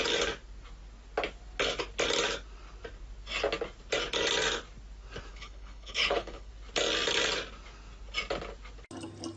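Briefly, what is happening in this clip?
Stainless steel pet bowls scraping and clattering on a wooden floor in a series of short, irregular bursts.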